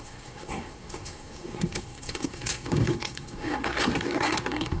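Glass treat jar being opened: its lid clinking and rattling against the rim in a run of small sharp clicks and knocks, thickening from about halfway through, as dog cookies are taken out.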